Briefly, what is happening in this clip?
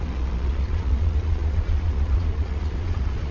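Heavy rain falling on a wet street: a steady, even hiss, with a deep low rumble underneath.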